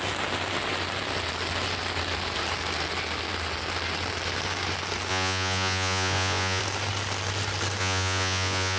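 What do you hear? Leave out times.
Steady rain falling on garden plants, an even hiss.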